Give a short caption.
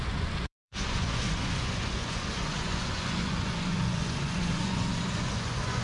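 Heavy rain hissing steadily on a wet street, with the low hum of vehicle engines passing in traffic.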